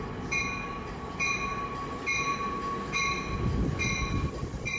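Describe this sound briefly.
NJ Transit passenger train pulling into a station platform.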